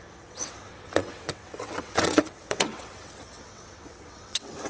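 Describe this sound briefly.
Irregular clicks, knocks and rustles of plastic and metal fittings being handled: a cooling-system pressure tester's hand pump, hose and expanding-bladder adapter being fitted onto a car's coolant expansion tank.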